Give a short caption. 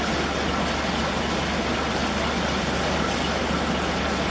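Boat engine running steadily, a constant low hum under a wash of water and wind noise.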